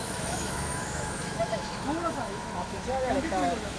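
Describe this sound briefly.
Steady street traffic, a low rumble of passing cars and auto-rickshaws, with scattered voices of people talking in the background.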